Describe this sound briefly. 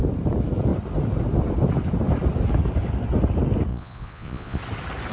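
Wind buffeting the microphone and road noise from a vehicle moving along a wet road.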